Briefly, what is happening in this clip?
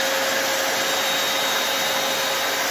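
Mac Allister 500 W electric paint sprayer's turbine blower switching on abruptly and running steadily, a rush of air with a steady whine, as it sprays paint.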